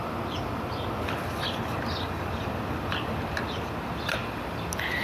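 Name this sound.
outdoor ambience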